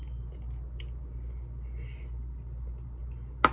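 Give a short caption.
Eyeglasses set down on a hard surface.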